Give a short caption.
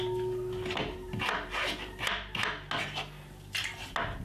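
Chef's knife cutting raw potato into small pieces on a wooden chopping board: a quick, irregular run of knocks as the blade hits the board, broken by short pauses.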